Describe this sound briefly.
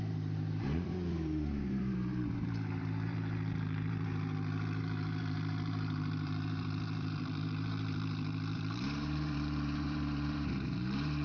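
Mitsubishi Lancer Evo VI Group A rally car's turbocharged 2.0-litre four-cylinder idling steadily.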